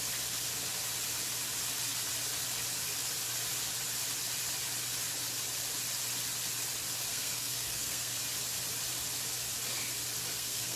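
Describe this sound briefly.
Battered chicken wings deep-frying in a pan of hot oil: a steady sizzle of bubbling oil.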